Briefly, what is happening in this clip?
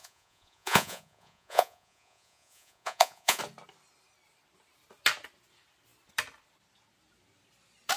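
Bamboo being struck with a hand tool.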